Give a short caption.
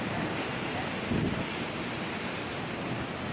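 Sea waves breaking and crashing against shoreline rocks: a steady rush of surf.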